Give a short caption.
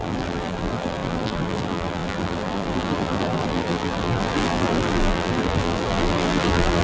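Whitewater rapids rushing and splashing around a kayak, heard close up from the boat.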